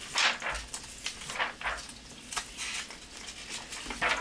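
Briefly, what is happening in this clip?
Glossy catalog pages being turned by hand: several short paper rustles.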